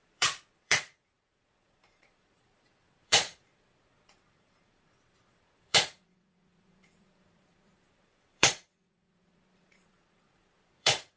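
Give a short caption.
Ball-peen hammer striking a steel chisel held on a steel leaf blank clamped in a bench vise.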